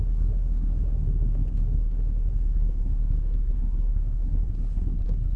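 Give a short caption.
Safari vehicle's engine running loud and steady as the vehicle moves slowly forward, a low drone.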